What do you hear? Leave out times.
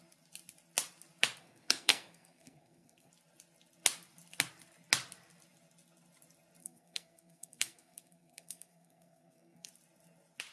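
Logs burning in a fireplace, crackling with irregular sharp pops and snaps, a few of them loud, over a faint low hum.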